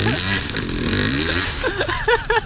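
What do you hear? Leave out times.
Yamaha YZ250 two-stroke dirt bike revving hard on a steep hill climb, its pitch rising and falling again and again as the throttle is worked.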